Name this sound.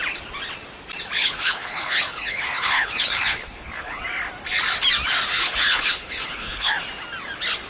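bird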